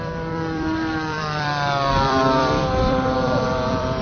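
Twin 80mm electric ducted fans of a Freewing A-10 Thunderbolt II foam RC jet whining as it flies past. The sound grows louder to a peak about halfway through, and the pitch drops as the jet goes by.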